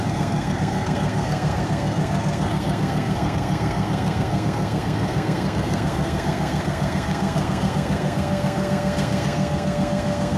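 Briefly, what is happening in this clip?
Pakistan Railways HBU-20 diesel locomotive rolling slowly past at close range, its engine running with a steady, low, pulsing drone.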